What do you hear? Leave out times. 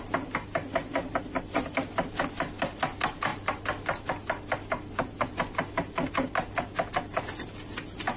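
Whisk beating flour into crêpe batter in a glass bowl, its wires ticking against the bowl.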